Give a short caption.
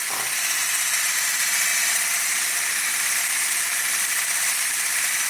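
Bosch ErgoMixx MSM66150 hand blender running with its whisk attachment in the plastic measuring beaker: a steady, high-pitched motor whine.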